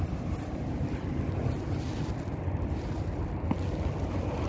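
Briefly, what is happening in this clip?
Small inflatable boat under way: its motor running steadily, with water and wind noise on the microphone.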